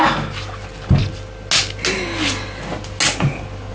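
Short, sharp plastic clicks and snaps, about four spread across a few seconds, as fingers pry at the lid and sealing strip of a plastic ice-cream tub.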